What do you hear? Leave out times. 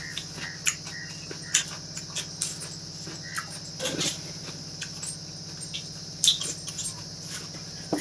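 Eating with the fingers from a stainless steel plate: scattered wet chewing and lip-smacking sounds and light clicks of fingers working rice against the metal plate.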